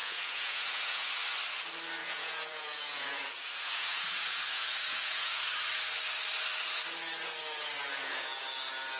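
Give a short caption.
Angle grinder with a cutoff wheel cutting through sheet steel: after a few knocks of handling.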